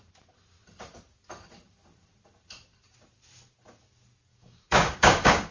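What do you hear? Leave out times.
Wooden knocks and rattles from a canvas on its stretcher frame being fitted onto a wooden studio easel and its top clamp adjusted.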